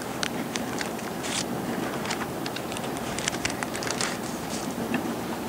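Thin pages of a Bible being leafed through by hand: faint, scattered papery rustles and ticks.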